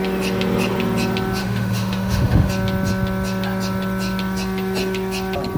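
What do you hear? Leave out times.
Mini milking machine running with its teat cups on a cow's udder: a steady hum from the vacuum pump motor under fast, regular clicking from the pulsator.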